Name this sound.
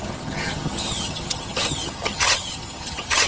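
animal calls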